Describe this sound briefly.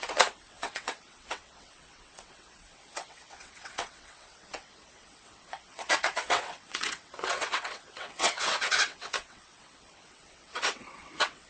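Felt-tip marker drawing on an inflated latex balloon, with the balloons rubbing and creaking under the hands: scratchy rubbing in irregular bursts.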